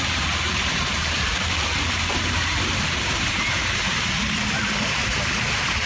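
Tiered stone park fountain splashing steadily into its basin, a constant even hiss of falling water.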